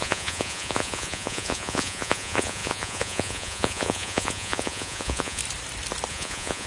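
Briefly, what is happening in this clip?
Steady rain falling through woodland, with many sharp, irregular drop impacts close by over a constant hiss.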